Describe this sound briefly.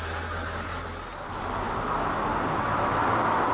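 A vehicle passing by.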